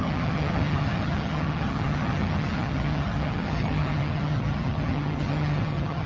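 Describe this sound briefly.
Pakistan Railways passenger train's coaches running past on the track below, a loud, steady noise of wheels on rails.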